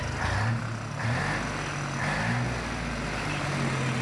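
Diesel engine of an old Mercedes NG 1222 fire truck running at low revs, its deep note shifting up and down a little.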